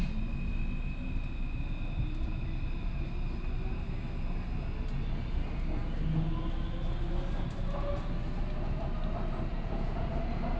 from Nangang Exhibition Center station to Yongchun, Binaural recordings, Sony PCM D50 + Soundman OKM II
Nangang District, Taipei City, Taiwan, 31 October